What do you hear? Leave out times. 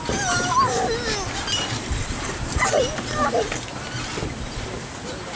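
Brief, faint voices of people walking past on the suspension footbridge.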